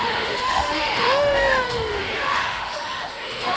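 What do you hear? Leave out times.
Basketball dribbled on a hardwood court during live play, with players' sneakers squeaking in a large gym and voices in the background.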